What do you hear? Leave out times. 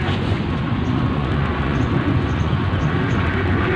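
Wind buffeting the microphone.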